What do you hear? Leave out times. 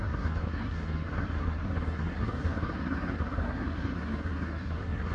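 US Coast Guard MH-60 Jayhawk helicopter hovering close overhead while it hoists a rescue basket, its rotor and turbine engines giving a steady, loud, low-pitched running noise.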